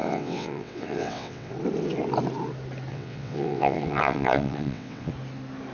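Bulldog and small dogs growling as they play-fight, with three sharp barks close together between about three and a half and four and a half seconds in.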